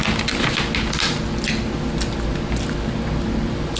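Food product package crackling as it is picked up and handled: a quick run of sharp clicks in the first second or so, then a few scattered ones.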